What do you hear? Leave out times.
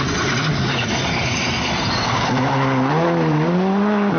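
Rally cars driven flat out, one after another: engines revving high and dropping again with each gear change and lift, over and over, with tyres skidding on the loose surface.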